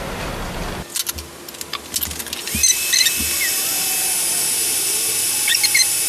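A few faint clicks of wires being handled. Then, from about two and a half seconds in, a soldering iron on a joint, with a faint steady hiss and a few tiny squeaks as the rosin flux in the solder sizzles.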